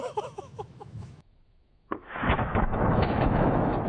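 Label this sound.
potato cannon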